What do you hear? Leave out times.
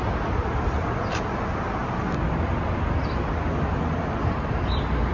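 Outdoor background: a steady low rumble.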